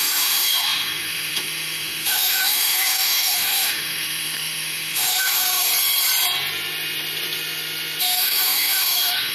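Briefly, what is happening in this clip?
Electric table circular saw running with a steady hum, its blade cutting a branch into firewood lengths again and again.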